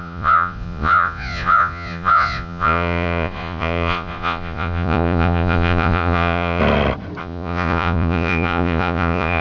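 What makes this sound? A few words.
canine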